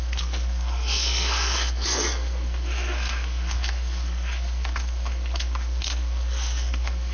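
Close-miked chewing of kimchi and rice, with wet mouth sounds and a few short clicks, strongest a second or two in. Under it runs a steady low hum.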